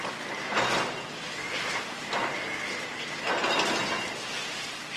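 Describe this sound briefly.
Komatsu PC350 hydraulic excavator running while its concrete-crusher jaws bite into and tear apart a concrete structure, with crunching and clattering of breaking concrete and falling debris several times.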